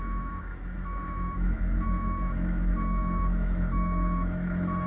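Construction machine's reverse backup alarm beeping steadily about once a second, each beep about half a second long, over the low rumble of its engine running.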